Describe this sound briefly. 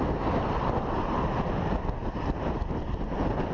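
Wind buffeting the microphone of a chest-mounted GoPro Hero 3 on a moving bicycle: a steady loud rush with a deep rumble.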